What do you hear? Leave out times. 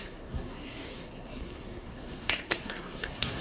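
A few faint clicks and small handling noises from a soy sauce bottle being handled and opened.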